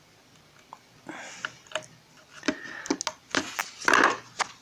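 Plastic parts of a toy RC car being handled and knocked against a wooden tabletop: scattered clicks and clatter with some rustling, starting about a second in and loudest around four seconds in.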